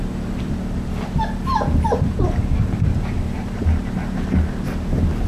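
Husky puppy whimpering: a quick run of short whines, each falling in pitch, about one and a half seconds in.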